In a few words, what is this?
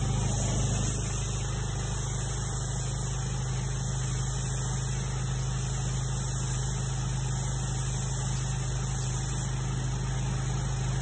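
engine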